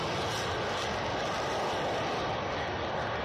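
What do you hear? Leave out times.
Turbojet engines of the Frecce Tricolori's Aermacchi MB-339 jet trainers taking off and passing in formation.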